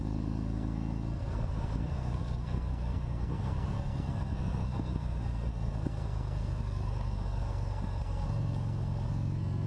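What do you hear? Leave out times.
V-twin motorcycle engine riding along and accelerating several times, its pitch climbing in repeated runs before easing off, over a steady rush of wind and road noise.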